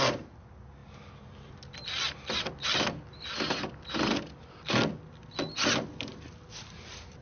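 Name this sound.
cordless drill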